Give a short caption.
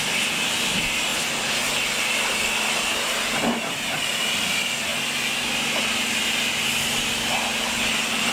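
High-pressure water spraying from a self-service car wash wand onto a car body, a loud, steady hiss over a steady low hum, during the final rinse.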